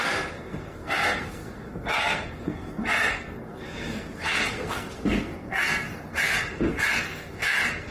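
A man breathing hard from exertion: short, forceful breaths about one a second, coming faster in the second half, with a few dull thumps.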